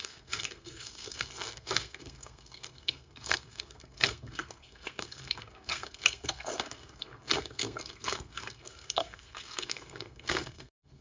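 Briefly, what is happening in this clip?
Hands squishing slime in a glass bowl. First, clear slime full of foam beads gives dense sticky crackling and clicking.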